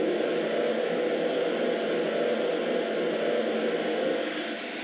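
Steady steam hiss of the blowdown effect, played by the sound system of a Lionel Vision Line Union Pacific Big Boy O scale model steam locomotive. It steps up in loudness at the start and eases slightly near the end.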